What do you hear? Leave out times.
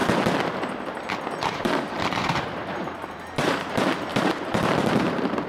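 Aerial fireworks shells bursting in rapid runs of sharp bangs and crackles, with short lulls between the volleys.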